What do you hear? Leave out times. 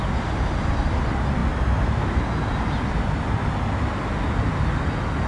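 Airbus A319 jet engines running at low thrust as the airliner rolls along the runway after landing: a steady low rumble with a faint high whine.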